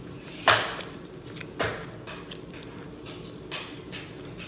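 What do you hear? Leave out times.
A person chewing and biting food close to the microphone.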